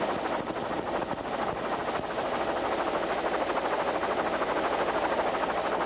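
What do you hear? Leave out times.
Helicopter engine and rotor running steadily, heard from aboard the aircraft as a dense din with a fast, even pulsing.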